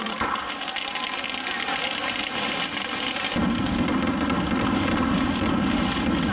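Aerial fireworks going off continuously: dense crackling and many small sharp pops from the bursting stars. About three and a half seconds in, a low rumble joins and stays under the crackle.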